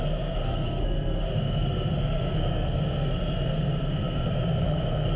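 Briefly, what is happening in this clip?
A 2017 Honda Africa Twin's parallel-twin engine running at a steady cruise, its low rumble mixed with road and wind noise, unchanging throughout.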